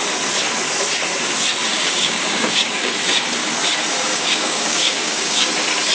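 Rotary PET bottle filling and capping machine running: a loud, steady hiss of air and water spray with faint, regularly repeating ticks from the mechanism.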